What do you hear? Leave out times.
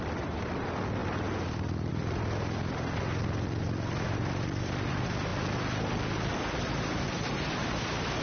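Harley-Davidson motorcycle engine running at a steady cruising pace, heavily overlaid by wind rushing over the microphone.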